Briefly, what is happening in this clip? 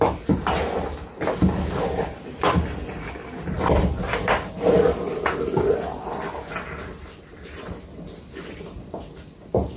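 Wooden spoon stirring thick leafy vegetable soup in a metal pot.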